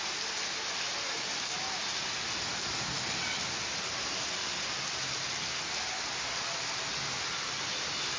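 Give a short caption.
Rain falling steadily, a dense even hiss.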